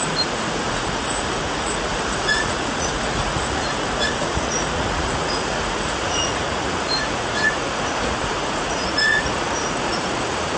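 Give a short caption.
Steady rush of water pouring through an opened canal-lock paddle (sluice).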